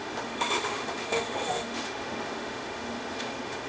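Saucepan of potatoes in broth bubbling on a gas stove, with a couple of sharp clinks of dishes about a second in.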